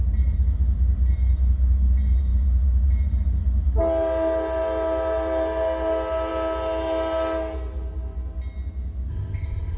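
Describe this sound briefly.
Approaching Norfolk Southern diesel freight locomotive sounding its multi-note air horn at a grade crossing.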